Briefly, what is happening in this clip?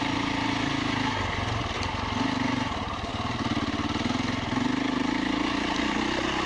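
Beta RR 525 enduro motorcycle's single-cylinder four-stroke engine running under way on a trail, revs rising and falling as the throttle is opened and closed, with several brief drops where it is shut off.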